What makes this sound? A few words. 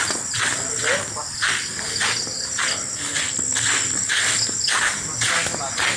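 footsteps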